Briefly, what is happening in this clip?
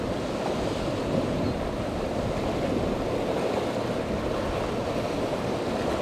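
Rough sea: waves breaking and churning into spray, with steady wind rumble on the microphone.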